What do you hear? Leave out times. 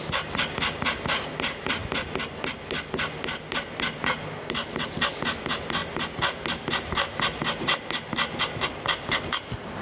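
Hand scraper draw-scraping the soft Turcite wear strip on a Monarch lathe cross slide's underside.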